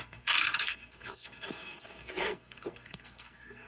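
Typing on a computer keyboard, heard through a video-call microphone: a quick run of keystrokes that starts about half a second in and lasts about two seconds, then a few scattered clicks.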